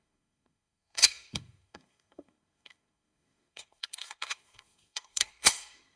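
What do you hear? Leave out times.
Two 9 mm CZ 75 pistol shots, each ringing out and fading.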